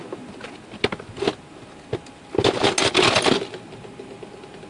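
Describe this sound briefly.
Hands rummaging through a cardboard box of scrap clock parts.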